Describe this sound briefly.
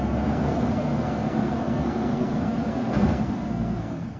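JCB 3DX backhoe loader's diesel engine running and revving up and down in several long swells as the machine drives and works, with scattered knocks and clanks in between.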